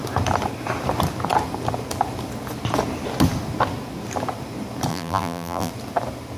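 Small plastic baby food tubs being handled and their peel-off lids opened by hand: scattered light clicks and crinkles at an irregular pace.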